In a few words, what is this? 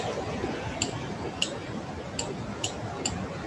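computer clicks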